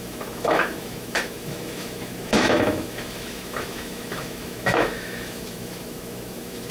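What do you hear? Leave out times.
Knocks and clunks of kitchen items being handled.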